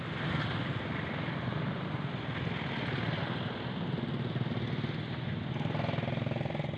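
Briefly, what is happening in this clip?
Street traffic: motorcycle and motorized tricycle engines running and passing close by, a steady engine drone with road noise.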